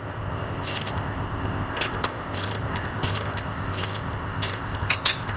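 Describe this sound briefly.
Half-inch torque wrench ratcheting as main bearing cap bolts are run down to 180 inch-pounds, a string of sharp pawl clicks coming singly and in quick bunches. A steady low hum runs underneath.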